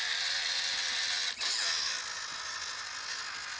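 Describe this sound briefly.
Electric motor and geared drivetrain of a WPL B36 Ural 6x6 RC truck whining as it drives, the pitch rising and falling with the throttle.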